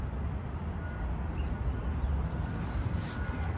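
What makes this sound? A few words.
cat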